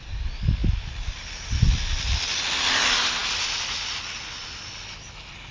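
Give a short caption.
Traxxas Bandit VXL electric RC buggy at full speed.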